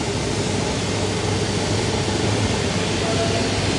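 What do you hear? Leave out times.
Roller machine of a melamine paper impregnation line running steadily, a dense mechanical drone with a constant hum.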